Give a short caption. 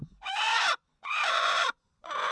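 Broody hens sitting on eggs giving short, harsh clucks over and over.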